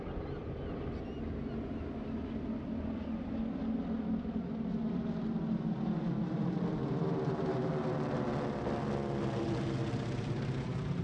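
Four SNJ Texans' Pratt & Whitney R-1340 nine-cylinder radial engines and propellers droning in close formation. The sound grows louder about halfway through as the formation comes overhead, and the pitch shifts as it passes.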